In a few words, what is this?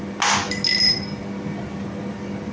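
metal parts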